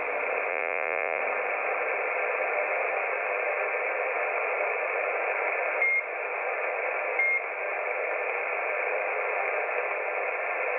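Steady static hiss from a CB radio receiver on the 27 MHz band, heard through its speaker between transmissions, with two very short high beeps about a second and a half apart near the middle.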